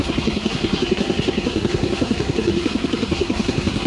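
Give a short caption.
Stationary single-cylinder diesel engine running at a steady speed with a fast, even firing beat, belt-driving a band sawmill.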